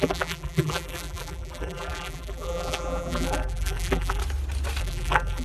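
Cardboard box flaps being opened and a hand rummaging through loose paper slips, rustling and crinkling with small knocks against the cardboard.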